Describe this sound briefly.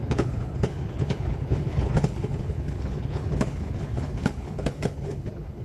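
Electric bumper cars running on a metal-plated floor: a steady low rumble with irregular clicks and knocks.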